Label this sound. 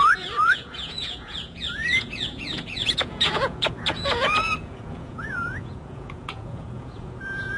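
parakeet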